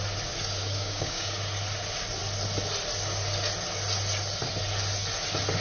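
Sliced onions sizzling as they fry in a steel pot, stirred with a wooden spoon. Under the sizzle, a low hum pulses on and off a little more than once a second.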